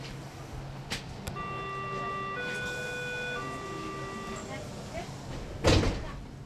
Soundscapes > Urban
I recorded this while visiting Berlin in 2022 on a Zoom field recorder.